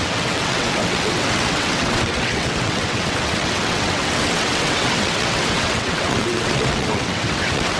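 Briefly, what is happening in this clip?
Loud, steady hiss of a noisy recording, with faint traces of a voice buried beneath it.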